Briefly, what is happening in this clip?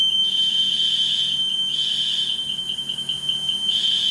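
Building fire alarm sounder going off with a loud, steady high-pitched tone.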